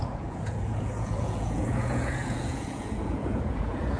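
Cars driving past close by at low speed, a steady engine hum with tyre noise on the road.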